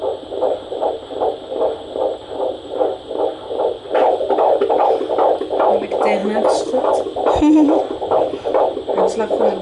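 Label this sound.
fetal Doppler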